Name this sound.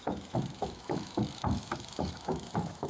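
horse hooves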